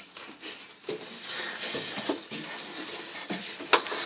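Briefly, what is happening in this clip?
Handling noise on a phone's microphone: clothing rubbing and bumping against it.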